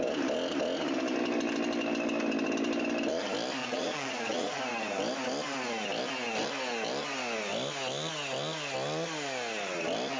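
Husqvarna two-stroke chainsaw catching and running, held steady for a few seconds, then revved up and down over and over, about one and a half times a second, before settling again near the end. It is running after a makeshift repair with a pipe clamp, tape and a piece of rubber boot, and it seems to be working as it should.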